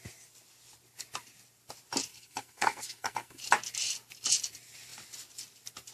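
Plastic toys on a baby's activity jumper being handled by the baby: scattered light clicks, taps and rattles, starting about one and a half seconds in.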